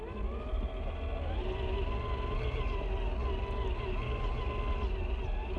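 Scale RC crawler's electric motor and geartrain whining steadily as the truck drives, the pitch rising a little just after the start and then wavering, over a steady low rumble.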